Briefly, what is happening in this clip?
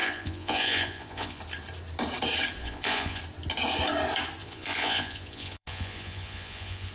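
Kitchen utensil sounds: a metal spoon clinking and scraping irregularly against steel vessels.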